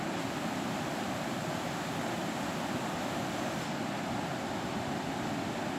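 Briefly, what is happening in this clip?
Creek in flood.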